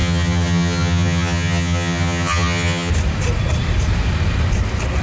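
Steady low rumble of road traffic, with a single sharp metallic clink about two seconds in as a tin can of baby corn is handled on the counter.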